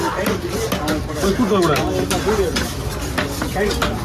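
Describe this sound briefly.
Large fish-cutting knife chopping yellowfin tuna into chunks on a wooden chopping block: a dozen or so sharp, irregular knocks, with people talking in the background.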